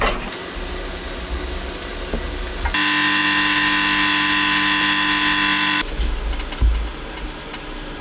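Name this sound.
electric buzz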